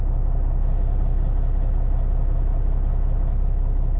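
Heavy-duty 2005 Kenworth truck's diesel engine idling, heard from inside the cab as a steady, low hum.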